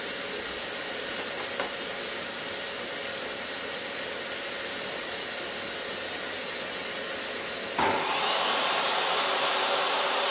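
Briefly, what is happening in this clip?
A steady machine drone throughout.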